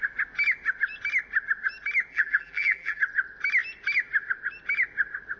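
Recorded call of a grey francolin played back over a loudspeaker: a quick run of loud, repeated notes in short phrases, stopping shortly before the end. It is the male's rising and retiring call at its roost, announcing 'I am here, this is my place'.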